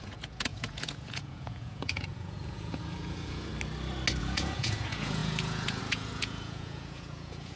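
A run of small sharp clicks, then three loud sharp snaps in quick succession about halfway through, over a low rumble of passing road traffic that swells briefly after them.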